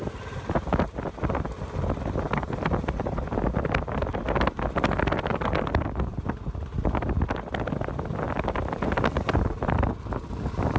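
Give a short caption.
Wind buffeting the microphone of a moving Royal Enfield Bullet motorcycle, the bike running underneath the gusts.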